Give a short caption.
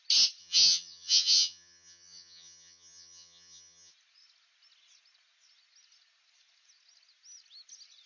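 Black francolin calling.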